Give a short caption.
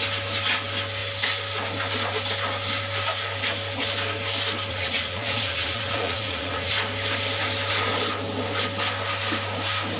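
Pet grooming high-velocity dryer blowing through its hose, a loud steady rush of air with a steady motor whine.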